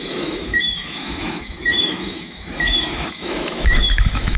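Night-time chorus of insects: a steady high-pitched buzz with a two-note chirp repeating about once a second. Near the end, thumps and a sharp click of handling noise come in, louder than the chorus.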